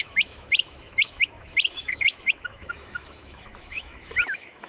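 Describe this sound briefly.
Female quail (batair) calling.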